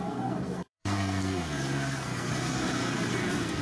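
Off-road truck's engine running close by. The revs drop in two steps about one and a half seconds in, then it runs steadily. The sound cuts out briefly about a second in.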